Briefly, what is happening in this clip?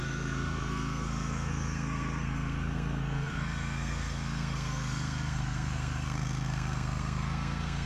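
Zero-turn mower engine running steadily as it tows a tine rake over torn-up sod, its pitch wavering a little.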